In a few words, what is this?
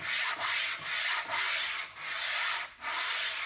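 hand sanding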